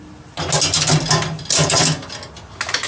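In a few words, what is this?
cabinet door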